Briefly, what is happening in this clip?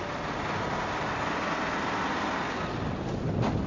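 BTR-80A armoured personnel carrier's V8 diesel engine running as the eight-wheeled vehicle drives on a dirt track, a steady low rumble.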